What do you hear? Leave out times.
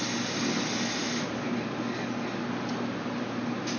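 811 series electric train standing at the platform with a steady low hum.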